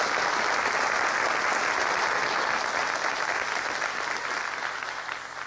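Studio audience applauding at the close of a radio show. The clapping holds for a couple of seconds, then dies away.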